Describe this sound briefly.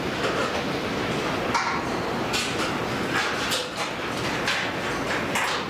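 Car assembly-line factory noise: a steady din of machinery with frequent sharp metallic clicks and knocks.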